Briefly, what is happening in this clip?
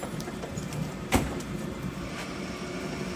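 Steel workshop trolley carrying a heavy swivel housing, rolling across a concrete floor.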